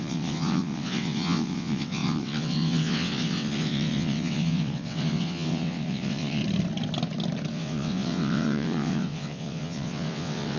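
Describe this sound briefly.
Several V-twin cruiser motorcycles running together, idling and revving as riders pull away.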